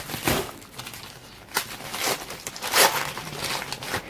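Packaging being unwrapped by hand to free a small candle jar: an irregular run of crinkling, rustling and tearing, with sharper crackles about two and three seconds in.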